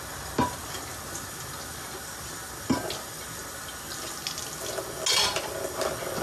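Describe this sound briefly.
Water running from a kitchen tap into the sink, with dishes knocking now and then.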